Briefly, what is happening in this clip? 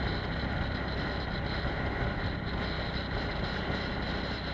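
Apollo RX250 250 cc supermoto motorcycle engine running steadily on the road, with wind rushing over a helmet-mounted camera.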